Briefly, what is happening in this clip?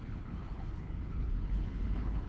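Street ambience.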